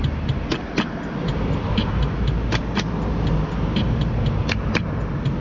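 Road traffic passing as a steady rumble, under a light regular ticking about four times a second and a sharper pair of clicks every two seconds or so from the keyboard's rhythm track.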